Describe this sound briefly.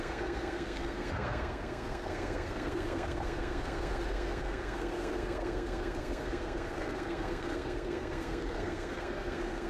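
Bicycle rolling over cobblestones, heard from a handlebar-mounted camera: a steady rumble and rattle with a constant hum.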